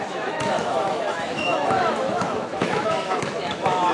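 Basketball bouncing on a gym floor, a few sharp separate thuds, under players' overlapping shouts and calls that echo in a large hall.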